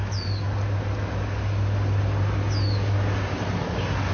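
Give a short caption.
Road traffic.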